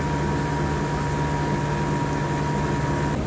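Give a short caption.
CNC machining center milling steel.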